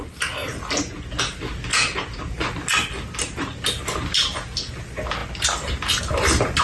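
Two people eating: chewing and slurping mouth sounds, with scattered sharp clicks of spoon and chopsticks against bowls and the pan.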